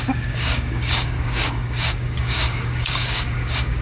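Fingers rubbing and scratching through a full beard, a soft rasping stroke about twice a second, with one sharp tick about three seconds in.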